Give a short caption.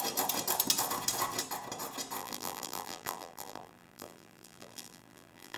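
A glass rod stirring inside a glass bottle.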